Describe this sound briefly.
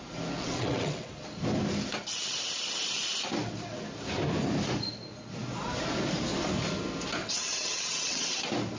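Stainless steel wire rope melting and cutting machine running its automatic cycle.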